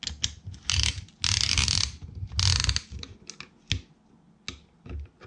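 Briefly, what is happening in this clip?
Piston ring compressor and pistons being fitted into the cylinders of a 1942 Farmall H engine block: irregular metal clicks, clinks and light knocks.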